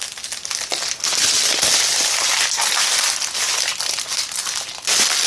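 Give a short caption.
Plastic packaging crinkling as it is pulled open by hand.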